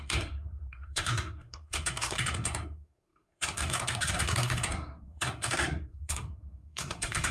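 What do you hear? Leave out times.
Computer keyboard typing in rapid bursts of keystrokes.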